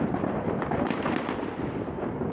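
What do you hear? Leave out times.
Aerial firework shells bursting in quick succession.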